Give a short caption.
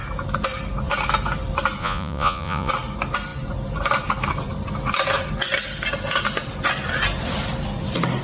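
Small metal springform cake tin clinking and knocking as it is handled, its clip latch clicking, with many short metallic taps.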